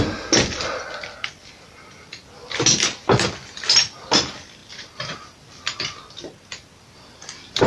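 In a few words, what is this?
footsteps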